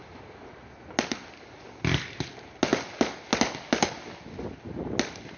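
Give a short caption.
Fireworks going off.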